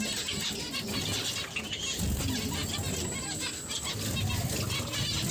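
Small aviary finches chirping, many short high calls overlapping throughout, with a quick run of chirps near the end.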